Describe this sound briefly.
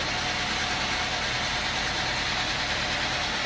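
Band sawmill running steadily, its blade cutting lengthwise through a teak log.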